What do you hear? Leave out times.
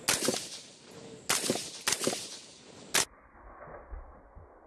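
Suppressed short-barrelled AR-15 (BCM 11.5-inch upper with an AAC suppressor) firing five sharp shots at an uneven pace, each with a brief echoing tail.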